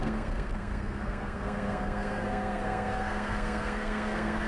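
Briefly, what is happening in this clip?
Spec E30 BMW race car's engine running hard at racing speed, heard from inside the cockpit, its pitch climbing and dropping with gear changes and throttle lifts.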